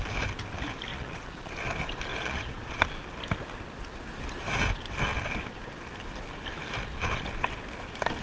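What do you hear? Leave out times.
A kayak paddle dipping into the water, over and over: the very subtle, tiny patters and small splashes of the paddle strokes.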